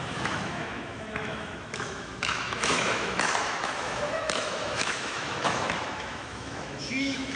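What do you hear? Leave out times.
Hockey sticks striking pucks and pucks knocking off pads and boards on an ice rink, heard as a string of about ten sharp knocks and thuds spread through, over the scrape of skate blades on the ice.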